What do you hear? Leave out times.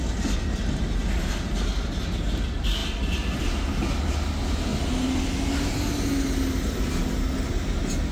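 Freight train tank cars and boxcars rolling past close by: a loud, steady rumble of steel wheels on rail with clicking over the joints.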